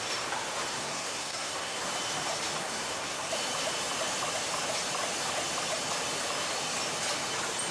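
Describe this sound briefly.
Paper cup making machinery running: a loud, steady mechanical din with a thin high whine and occasional faint clicks.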